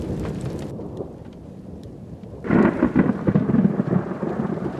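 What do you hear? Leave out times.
Thunder rumbling with rain.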